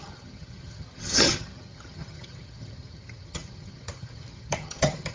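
Small scattered clicks and taps of a plastic pry tool against an iPhone 6's metal frame and battery as it is levered under the glued-in battery, with a cluster of clicks near the end. About a second in there is one short breathy rush.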